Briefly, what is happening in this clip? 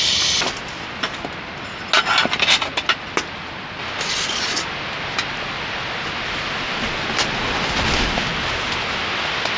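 Storm wind gusting against a tent: a hissing rush that swells and drops in several waves.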